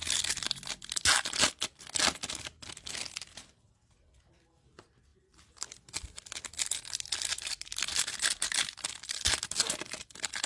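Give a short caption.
Topps Chrome trading-card packs being torn open and their foil wrappers crinkled by hand.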